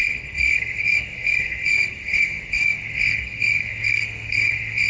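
High-pitched, cricket-like chirps repeating evenly about twice a second, over a low steady hum.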